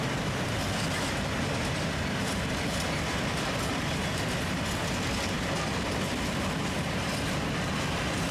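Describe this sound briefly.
Train wheels running on the rails: a steady, unbroken running noise, heaviest in the low end, with faint clicks over it.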